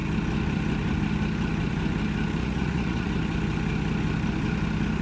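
Kato truck-mounted mobile crane's diesel engine running steadily as the crane works its suspended load, with one short knock just after the start.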